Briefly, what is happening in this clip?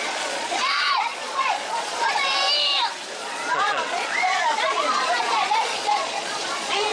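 Many children's voices talking and calling out over one another, with the steady spray and splash of splash-pad water jets underneath.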